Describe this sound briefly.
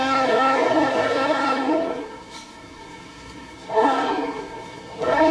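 Conrail GE diesel locomotive's air horn sounding.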